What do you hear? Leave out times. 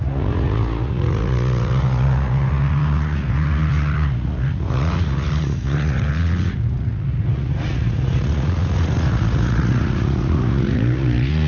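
Motocross bike's engine heard onboard, revving up and falling back over and over as the rider works the throttle around the track. Wind buffets and knocks on the bike-mounted microphone come through over it.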